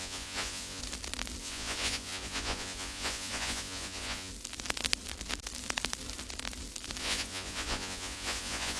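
Static: a steady hiss with dense, irregular crackles and clicks over a faint steady hum.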